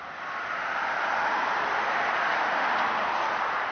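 Street traffic noise from road vehicles, swelling about half a second in and then holding steady.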